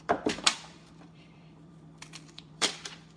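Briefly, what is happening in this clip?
Kitchen scissors snipping the tough woody ends off asparagus spears.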